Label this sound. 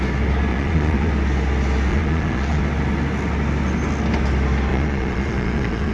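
angle grinder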